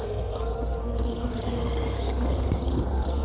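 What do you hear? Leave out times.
A high, evenly pulsed insect trill runs steadily over the soft hum of honeybees around an opened hive.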